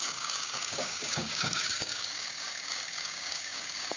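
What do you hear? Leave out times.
Battery-powered toy train engines running on plastic track: a steady whirring gear rattle from the small motors and wheels.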